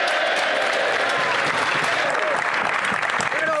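Applause from a roomful of Members of Parliament in the Commons chamber: many people clapping steadily, with scattered voices calling out through it.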